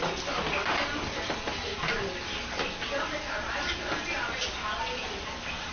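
Light clicks and knocks of small objects being handled, the clearest about a second in, over faint voices in the background.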